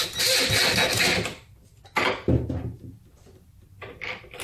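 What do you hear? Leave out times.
Cordless Ridgid drill/driver driving screws into the foosball table's wooden end panel to hold the slide scorer.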